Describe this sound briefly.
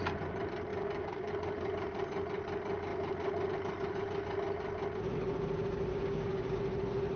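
Two-stroke outboard motor running steadily under way.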